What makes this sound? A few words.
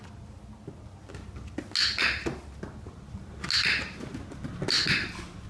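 clicker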